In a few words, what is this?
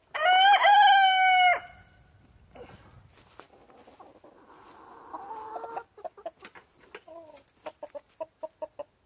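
chicken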